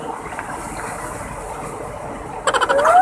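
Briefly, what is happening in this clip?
Water of a small waterfall and shallow pool rushing steadily.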